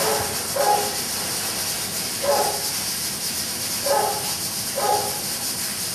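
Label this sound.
dog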